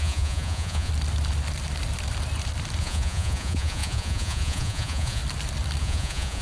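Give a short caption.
Steady rain falling on leaves and the ground, an even hiss with scattered fine drip ticks, over a steady low rumble.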